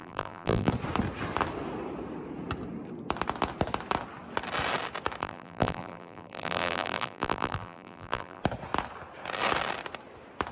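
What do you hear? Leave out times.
Aerial fireworks going off in quick succession.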